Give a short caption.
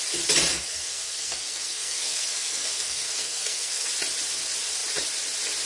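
Pieces of meat sizzling steadily as they fry in pans on a stove.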